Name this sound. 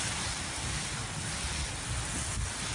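water spray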